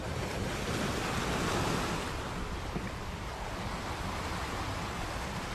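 Ocean surf washing against the shore, swelling to its loudest about two seconds in and then easing, with a smaller swell later. Wind rumbles on the microphone underneath.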